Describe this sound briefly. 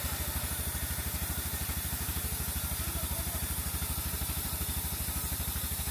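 Sawmill band saw machinery running steadily.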